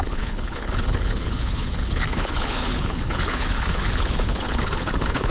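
Wind rushing over the microphone with the steady rumble of mountain bike tyres rolling fast down a dirt trail.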